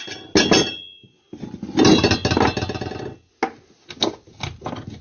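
Hammer blows on a steel punch driving out a BMX bottom bracket bearing, two quick metallic strikes with a ringing tail. Then a longer metal clatter as the bearing and spacer come loose, and several light metal clinks as the parts are handled.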